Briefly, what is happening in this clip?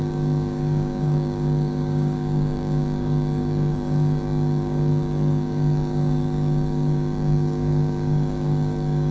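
Steady electrical mains hum with a stack of even overtones, unchanging throughout.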